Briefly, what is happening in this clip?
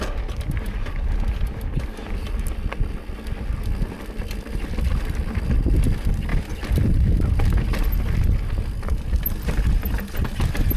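Mountain bike being ridden over a rocky trail: a low rumble of tyres and air that swells and fades, with scattered clicks and rattles from the bike on rough ground.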